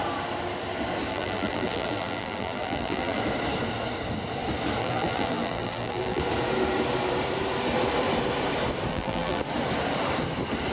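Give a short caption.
A JR East E217 series electric commuter train pulls out and runs past close by, picking up speed.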